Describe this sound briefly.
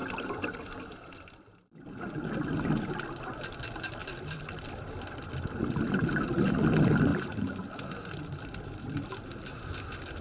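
Scuba exhaust bubbles from a regulator, heard underwater.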